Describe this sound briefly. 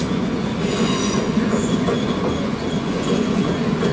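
SBB passenger coaches rolling slowly through the station, their steel wheels squealing on the rails in repeated high-pitched episodes over a steady rumble, with scattered clicks over rail joints.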